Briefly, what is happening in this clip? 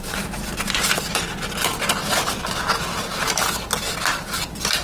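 Pre-creased sheet of origami paper being folded and pinched by hand into a tessellation, with many irregular sharp crackles and rustles as the creases are pressed and pushed into shape.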